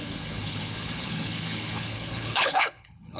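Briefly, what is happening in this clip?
Caged dog growling low.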